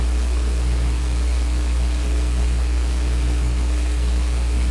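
Loud, steady low hum with a constant hiss over it and a faint steady tone above the hum. It is unchanging background noise from the recording setup, typical of electrical hum in the microphone chain.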